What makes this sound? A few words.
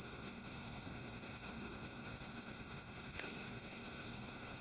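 cricket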